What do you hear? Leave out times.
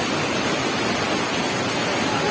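Muddy mountain stream in flood after heavy rain, rushing and churning over boulders and a small cascade: a steady, unbroken rush of water.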